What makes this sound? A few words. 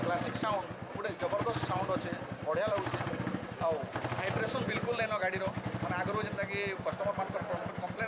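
motorcycle engine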